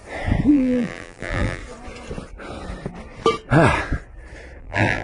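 A man breathing hard and gasping while running, with a couple of short voiced cries, the loudest a little under four seconds in.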